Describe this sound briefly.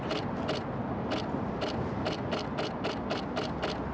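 Camera shutters clicking, some single shots and some quick runs of several, over steady background noise.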